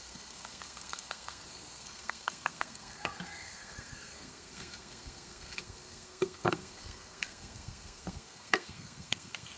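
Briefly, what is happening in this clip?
A wood campfire crackling with scattered sharp snaps under a lidded pan of sizzling lamb, over a steady hiss. Later come the softer clicks and cuts of a green bell pepper being cored by hand and sliced with a knife.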